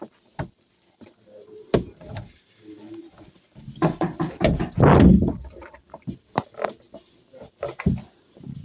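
Interior door and the phone handled against its edge: scattered clicks and knocks as the door moves, with one louder thump about four and a half seconds in.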